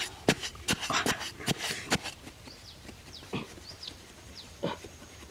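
A metal blade jabbed repeatedly into loose sandy soil, digging out a hole: a run of sharp strikes, about two or three a second, that stops about two seconds in. After that only a few faint short high chirps and a couple of soft thumps.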